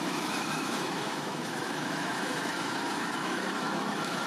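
Steady outdoor background noise: an even hum and hiss with no distinct events.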